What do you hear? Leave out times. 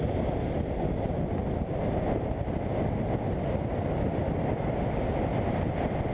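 Steady wind rush over the microphone of a BMW F800GS motorcycle riding at speed, with the bike's engine running underneath.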